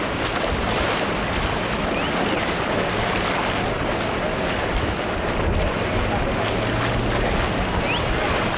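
A boat with four Mercury 450 outboard engines running as it passes, a steady low hum under water rushing along the hull. Wind buffets the microphone, loudest about five and a half seconds in.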